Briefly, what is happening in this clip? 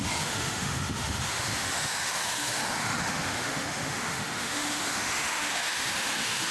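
Rough, storm-driven sea waves surging and breaking against a concrete seawall, with strong monsoon wind buffeting the microphone.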